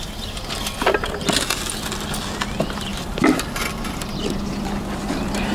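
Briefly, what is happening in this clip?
Scattered sharp knocks and scrapes of a wooden board being worked under a boulder resting on a hand truck.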